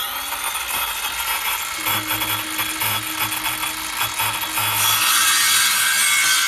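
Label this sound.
circular saw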